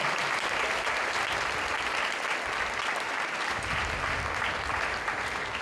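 An audience applauding in a hall: dense clapping that slowly thins and fades, dying away near the end.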